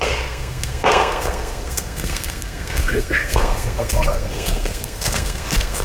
Martelage / Cornimont, France - Martelage, ambiance 1
Dans le cadre de l’appel à projet culturel du Parc naturel régional des Ballons des Vosges “Mon village et l’artiste”